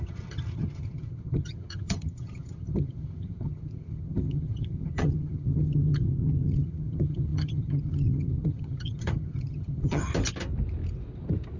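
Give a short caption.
Wind buffeting the microphone in uneven gusts.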